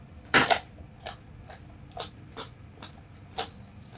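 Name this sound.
chewing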